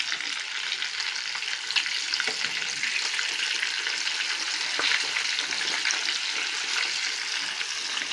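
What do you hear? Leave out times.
Crumbed, egg-battered chicken pieces shallow-frying in hot oil in a pan: a steady crackling sizzle that grows slightly louder as it goes on.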